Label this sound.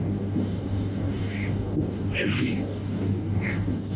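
pen writing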